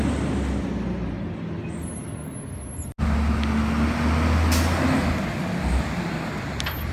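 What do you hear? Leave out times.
Automated side-loader garbage truck's diesel engine running.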